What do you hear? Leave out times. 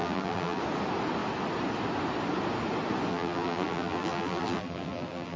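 Swollen, muddy river in flood, its water rushing steadily over rocks.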